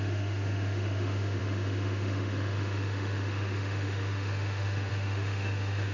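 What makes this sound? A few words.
lathe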